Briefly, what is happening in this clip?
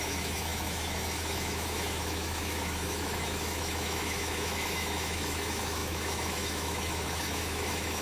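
Truck-mounted down-the-hole (DTH) drilling rig running while drilling: a loud, steady engine and compressed-air noise, the air flushing rock dust up out of the hole.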